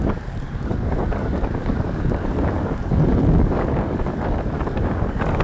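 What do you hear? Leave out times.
Wind buffeting the microphone of a camera on a moving bicycle: a loud, continuous rushing rumble with irregular gusty surges.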